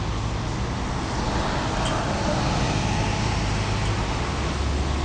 Sound effects > Vehicles
A bus passing by in Tampere, Finland. Recorded with OnePlus Nord 4.